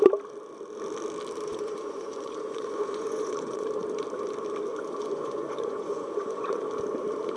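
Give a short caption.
Underwater sound picked up by a submerged action camera: a steady, muffled drone with a few sharp clicks and gurgles.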